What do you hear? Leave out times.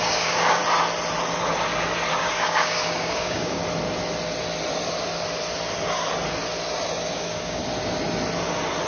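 Pressure washer jet spraying onto a motorcycle drive chain and rear sprocket, rinsing off degreaser: a steady hiss of spray with the washer's motor humming underneath.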